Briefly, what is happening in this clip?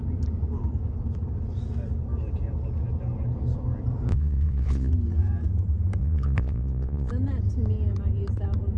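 Steady low road and engine noise inside a moving pickup truck's cabin, with faint scattered ticks.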